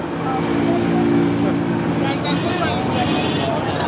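Street traffic: a motor vehicle's engine drones steadily for about two and a half seconds and then fades, with voices over it.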